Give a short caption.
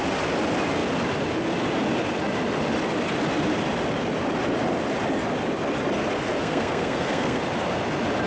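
Autorack freight cars rolling past, a steady rumble and clatter of steel wheels over rail joints.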